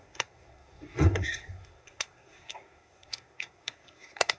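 Light clicks and taps of fingers handling the plastic housing of an opened Nokia 105 phone, with a brief louder handling noise about a second in and a quick run of sharp clicks near the end.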